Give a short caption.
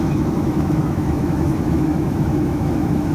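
Steady low-pitched cabin noise of a Boeing 767-300 in flight: jet engine and airflow noise heard from inside the passenger cabin.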